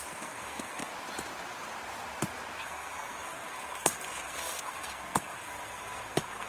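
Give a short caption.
Charcoal fire under a spit roast.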